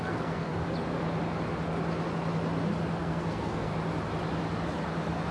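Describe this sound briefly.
Boat engine running with a steady, unchanging drone, over a wash of water noise.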